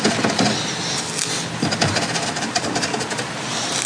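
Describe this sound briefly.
Dry fake grass and scenic moss rustling and crackling as they are handled and pressed onto a model.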